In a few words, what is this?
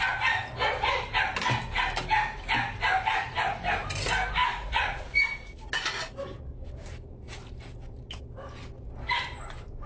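dog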